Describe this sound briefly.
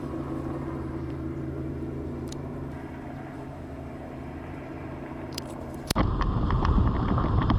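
A car moving along an unpaved road.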